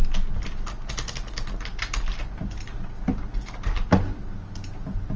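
Computer keyboard typing: irregular keystrokes, the loudest one just after the start.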